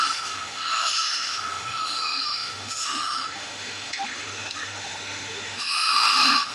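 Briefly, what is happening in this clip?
Small wood lathe running with a steady hum while a hand-held turning tool cuts the spinning wooden spindle, a scraping hiss with a high-pitched whine.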